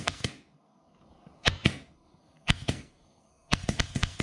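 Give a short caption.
Staple gun firing stainless steel staples through upholstery material into a plywood panel: about a dozen sharp shots, some single and some in quick runs.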